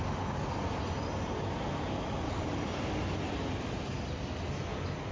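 Steady rumble of distant road traffic, an even hum with no single vehicle standing out.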